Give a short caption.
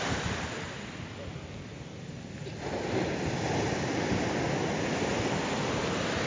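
Rough surf breaking on a sandy beach: waves crashing and foam rushing up the sand, with the sea getting stronger.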